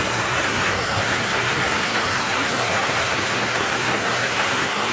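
Steady rush of shallow water running over stones in a small stream.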